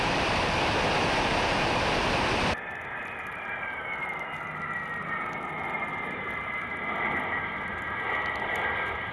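A loud, steady rushing noise of air and engines for about three seconds cuts off suddenly. It gives way to the whine of a Tu-160 bomber's four NK-32 turbofans as it rolls along the runway, several tones falling slightly and then holding steady.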